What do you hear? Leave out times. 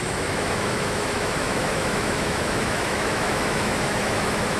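Flyzone Beaver RC model plane in flight, heard from the airframe: the electric motor and propeller give a steady whine that shifts a little in pitch now and then with throttle, over the rush of wind.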